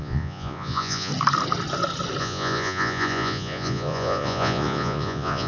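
Kahwa (herbal tea) being poured into a glass mug, starting about half a second in: a steady splashing stream as the mug fills and froths with bubbles.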